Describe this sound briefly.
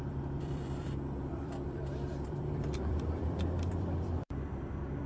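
Caterpillar haul truck's diesel engine running at a steady speed while its tray is raised to dump ore, with scattered light ticks and rattles.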